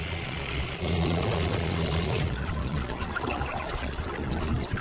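Small motorboat under way: a steady low motor hum with water rushing along the hull. About halfway through, this gives way to water lapping and wind on the microphone.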